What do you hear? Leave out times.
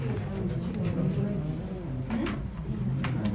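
Indistinct voices chatting in a classroom, not clear enough to make out words.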